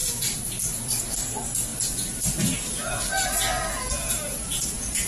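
A faint animal call about two and a half seconds in, lasting about a second, over a quiet room with scattered small clicks.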